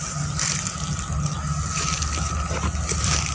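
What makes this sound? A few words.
footsteps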